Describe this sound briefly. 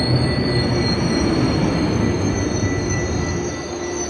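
Metrolink bilevel passenger coaches rolling past and slowing to a stop.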